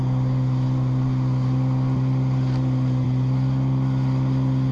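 Jet ski engine running at a steady cruising speed, a constant low drone that holds one pitch without revving.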